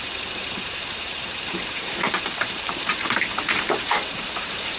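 Cats eating fish from plates: quick, irregular wet chewing and smacking clicks, bunched into a flurry about two seconds in that lasts a couple of seconds.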